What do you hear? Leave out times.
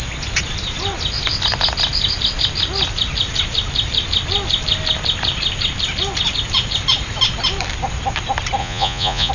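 Marsh ambience: a steady high-pitched insect drone, with rapid chirping trills over it now and then.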